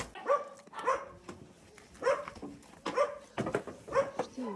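Dogs barking: a string of about nine short barks with brief gaps between them.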